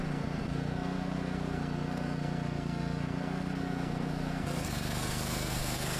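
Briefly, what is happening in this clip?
Pressure washer running with a steady engine hum.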